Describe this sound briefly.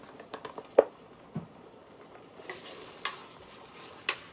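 A cooking utensil stirring in a pot, giving irregular clinks and knocks against the pot's sides over a faint steady bubbling of simmering food.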